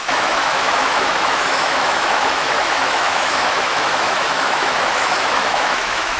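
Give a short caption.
Running stream water, a steady rushing hiss whose loudness jumps at several cuts.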